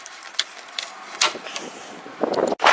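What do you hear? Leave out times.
Handling clatter of a metal battery hold-down J-hook against the plastic battery box: a string of sharp clicks and taps.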